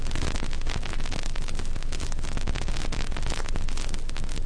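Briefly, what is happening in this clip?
Surface noise of a vinyl record playing a blank stretch of groove: steady hiss with dense crackle and clicks.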